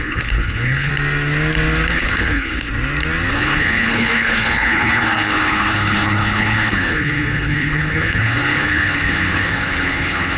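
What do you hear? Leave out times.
Snowmobile engine running under the rider, its pitch climbing and falling again and again as the throttle is opened and eased off.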